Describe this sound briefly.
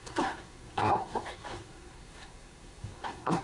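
Large kitchen knife chopping beet leaves and spring onion on a wooden cutting board: irregular sharp knocks of the blade on the board. It starts with a few single chops, runs into a quick stretch of chopping.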